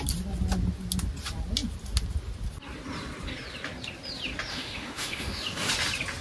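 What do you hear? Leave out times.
Birds chirping.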